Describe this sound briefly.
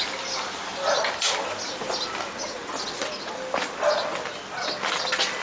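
Birds calling.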